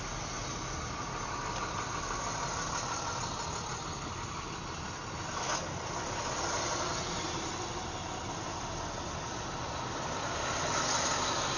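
Steady engine noise of school buses idling in a bus compound, heard from inside a slowly moving vehicle, with a single sharp click about five and a half seconds in.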